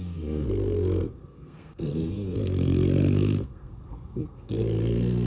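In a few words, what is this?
dog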